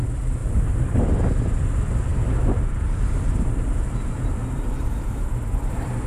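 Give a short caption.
Bicycle tyres crunching over a crushed-gravel path with wind rumbling on the microphone.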